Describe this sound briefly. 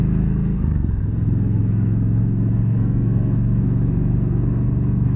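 Yamaha V-Star 1300's V-twin engine running steadily under way, heard from the rider's seat.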